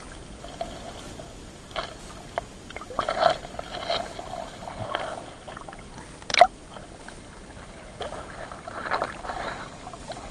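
Underwater sound through a submerged camera: sparse faint crackles and clicks, with one sharp, loud click about two-thirds of the way through.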